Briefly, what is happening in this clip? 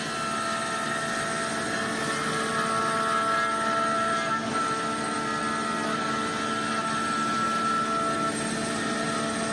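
CNC router milling curved grooves into an insulating board: a steady machine hum and whine from the spindle and cutter, holding an even level throughout.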